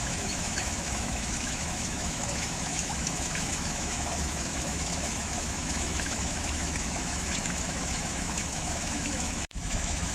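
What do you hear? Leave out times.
Spring water spouting from a pipe in a stone wall and splashing onto a pile of rocks, a steady trickling and splashing flow.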